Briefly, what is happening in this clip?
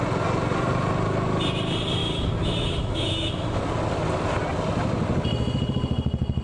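KTM RC 200 motorcycle engine running at low speed in slow traffic.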